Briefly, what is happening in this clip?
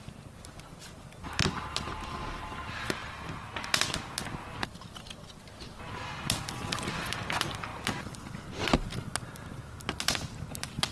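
Split-wood fire crackling, with sharp, irregular pops and snaps over a low hiss.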